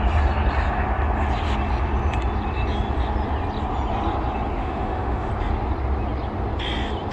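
Low rumble of a freight oil train fading away as it recedes down the line.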